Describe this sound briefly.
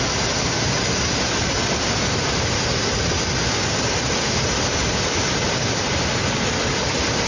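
Waterfall and its rocky cascades rushing steadily, an even roar of falling water at constant loudness.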